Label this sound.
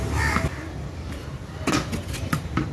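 cricket bat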